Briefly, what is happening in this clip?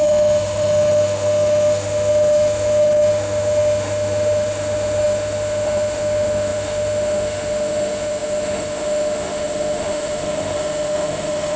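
Hotpoint Ariston Aqualtis washing machine running the first rinse of its wool programme.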